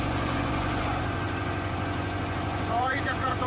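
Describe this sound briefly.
Mahindra Yuvo 585 tractor's four-cylinder diesel engine running steadily at about 1500 rpm.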